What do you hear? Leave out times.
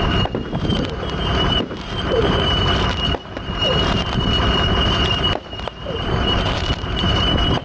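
Fireworks going off in quick succession: many sharp bangs and crackles of bursting shells and fountains.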